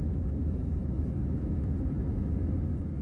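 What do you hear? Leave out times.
Jet airliner's engines heard from inside the cabin on takeoff and climb.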